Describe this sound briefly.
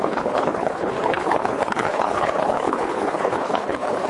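Wind rushing and buffeting over an exposed camera microphone during a ride along city streets, with road noise underneath.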